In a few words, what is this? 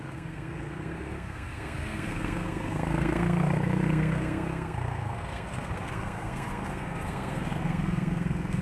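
vehicle engine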